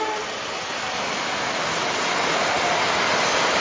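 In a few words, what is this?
train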